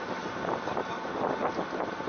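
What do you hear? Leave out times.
Wind on the microphone over a fishing boat's engine running, with frequent short irregular knocks and clicks.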